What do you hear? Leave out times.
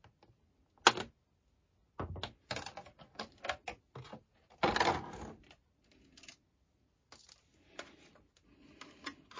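Hands handling clear plastic packaging and a small plastic 1/24-scale RC truck: irregular clicks, taps and knocks.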